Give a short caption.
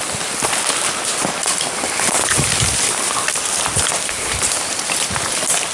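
Several people's footsteps crunching over dead branches and forest-floor litter, with frequent irregular snaps and cracks of twigs underfoot.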